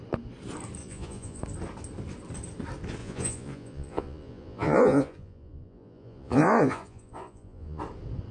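A Great Dane growling and grumbling in play, with bedding rustling under it, and two loud short barking cries about four and a half and six and a half seconds in.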